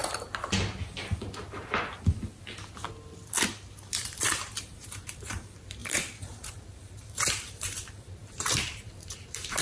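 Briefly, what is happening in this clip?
Hands handling and setting down objects on a tabletop: a few thuds.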